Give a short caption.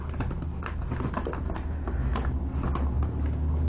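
A sheet of origami paper being handled and folded by hand, with irregular light rustles, crinkles and small taps as a flap is worked in over a crease line. A steady low hum runs underneath.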